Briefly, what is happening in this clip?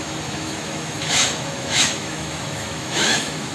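Cordless drill/driver run in about five short bursts, driving a screw into a ceiling mount.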